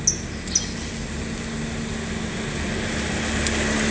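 A steady low engine hum that grows gradually louder, with two short high chirps in the first second.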